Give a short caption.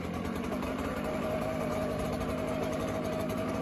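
ECHO gas leaf blower running steadily while blowing mulch.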